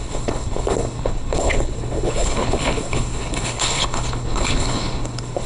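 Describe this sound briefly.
Paper sheets and a printed booklet being handled: rustling and crinkling as a folded sheet is moved about and pages are flipped, with scattered light ticks.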